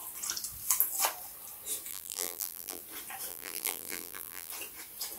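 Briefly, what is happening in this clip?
A person chewing doner kebab meat and chips with the mouth open.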